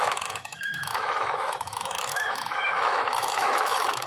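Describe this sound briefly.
Plastic toy dump trucks rolling and being dragged over muddy ground, their wheels and gears giving a continuous clicking rattle.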